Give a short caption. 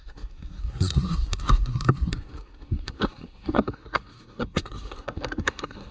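Camera handling noise: a low rumbling rustle as the camera is moved about.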